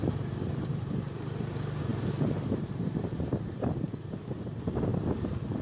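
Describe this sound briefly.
A moving vehicle's engine running with a steady hum, with irregular wind buffeting on the microphone.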